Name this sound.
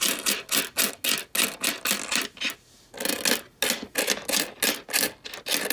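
coins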